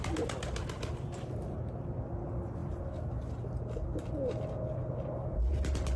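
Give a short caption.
Pigeons flapping their wings in about five short bursts of rapid wingbeats.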